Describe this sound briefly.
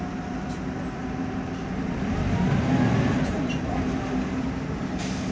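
Inside a MAN Lion's Classic city bus under way: the engine's steady drone with a whine from the drivetrain that rises and falls in pitch as the bus speeds up and slows, which the uploader calls a noisy differential.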